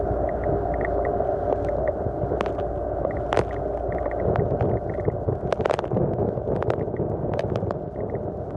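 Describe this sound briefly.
Yamaha 40 hp two-stroke outboard motor running steadily, driving the boat along: an even drone with a few short sharp knocks over it.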